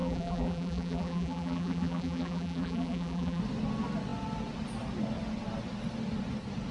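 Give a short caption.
Metal spatulas scraping and clanking on a flat-top griddle as a heap of sliced meat is turned and chopped.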